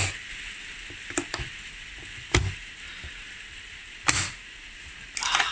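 Spring-loaded steel latch on an aluminium flight case being flipped and snapped, a series of sharp metal clacks, the loudest about two and a half and four seconds in, with a short rattle near the end.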